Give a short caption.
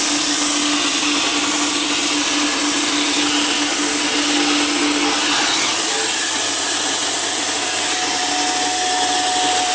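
Plasma cutter arc hissing steadily as the CNC torch cuts through steel plate.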